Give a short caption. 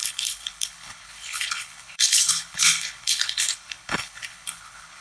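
Clear plastic piping bag crinkling in the hand as sequin confetti is shaken out of it into a glass dish.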